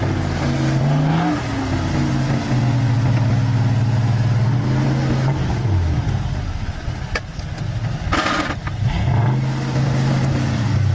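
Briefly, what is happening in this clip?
GAZ-66 truck engine revving and dropping back again and again, its pitch rising and falling several times.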